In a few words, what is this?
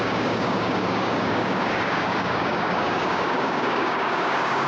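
tram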